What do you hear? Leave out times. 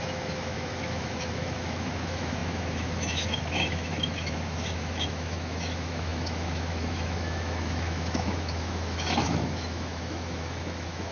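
Sunward tracked excavator's diesel engine running at a steady low hum as it crawls through a rocky river ford, over the rush of water.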